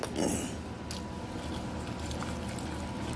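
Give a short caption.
Plastic fork scraping and tapping in a foam takeout container of rice, a few scattered short clicks.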